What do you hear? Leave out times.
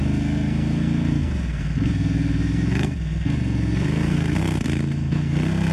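Honda Transalp XL750's parallel-twin engine under way off-road, its revs rising and falling again and again as the throttle is opened and closed.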